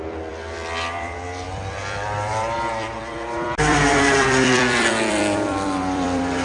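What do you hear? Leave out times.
MotoGP race motorcycles' four-cylinder engines revving up and down through the gears, several bikes overlapping, their pitch sweeping repeatedly as they accelerate and brake.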